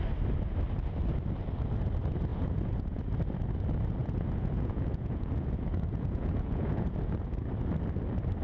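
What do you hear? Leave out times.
Steady wind noise buffeting the microphone, a low rumble, on the deck of a ship under way.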